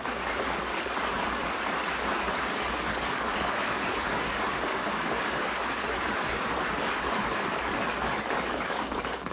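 Steady, dense crackling noise at full loudness, with no pitch to it, that cuts off suddenly at the very end.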